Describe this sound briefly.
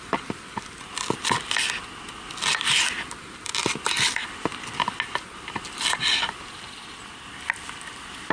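Kitchen knife chopping vegetables and potatoes on a wooden cutting board: irregular sharp knocks of the blade hitting the board.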